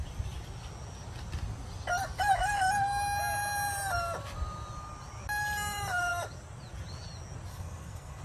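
A rooster crowing twice: a long crow starting about two seconds in, then a shorter crow about five and a half seconds in.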